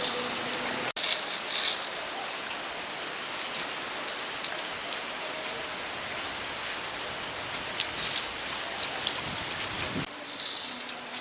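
Insects trilling in repeated bursts of rapid, high-pitched pulses, each lasting about a second, over faint outdoor background. A single sharp click sounds near the end.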